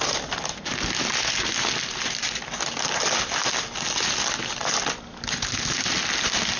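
Small plastic zip-top bags of diamond painting drills being handled and shuffled, crinkling continuously with a brief pause about five seconds in.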